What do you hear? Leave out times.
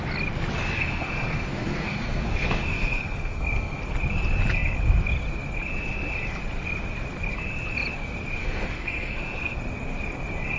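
Crickets trilling at night.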